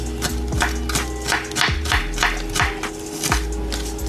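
Chef's knife chopping green bell pepper on a plastic cutting mat over a wooden board: a run of sharp knocks, about two to three a second and unevenly spaced.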